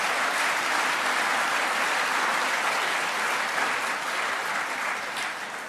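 Audience applauding, steady at first and dying away over the last second or two.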